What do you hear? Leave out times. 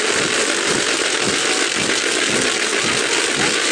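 Steady, dense rattling clatter from a moving crowd of dancers carrying long dry cane stalks.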